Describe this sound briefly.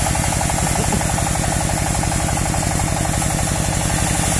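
Engine of a trailer-mounted portable bandsaw sawmill running steadily, with a fast, even beat.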